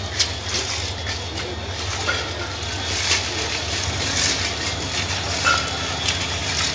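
Steady low machine-like hum under an even hiss, with scattered clicks and knocks.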